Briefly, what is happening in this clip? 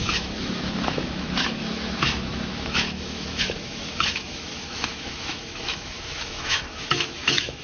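Rice frying in a large steel wok for nasi goreng, a metal spatula stirring and tossing it.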